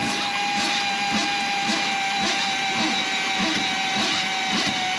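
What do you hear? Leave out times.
Electric drain snake machine running, its motor whining steadily with a rhythmic knocking from the spinning cable as it works through the clogged kitchen sink drain line.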